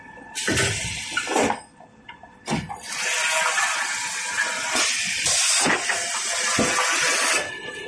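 Small toilet-paper and kitchen-towel rewinding machine running: an uneven rushing hiss with a few short knocks. It drops away briefly about one and a half seconds in and comes back strongly about a second later.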